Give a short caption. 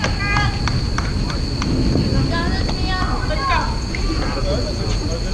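Indistinct distant voices of players and spectators chattering around a softball field, with a steady high-pitched tone held underneath throughout.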